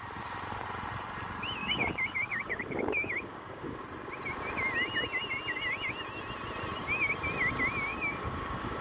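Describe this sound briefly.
Motorbike running along a road.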